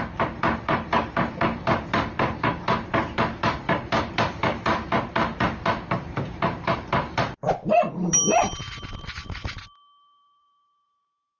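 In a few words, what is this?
dog tail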